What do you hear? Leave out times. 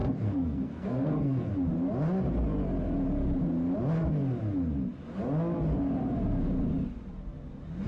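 Lamborghini Revuelto's V12 engine revved in a string of quick blips, each rising and falling back toward idle.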